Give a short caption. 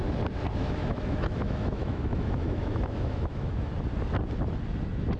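Wind rushing over the microphone of a moving motorcycle, a Honda Winner 150, with its engine running steadily underneath. Scattered short clicks come through the wind.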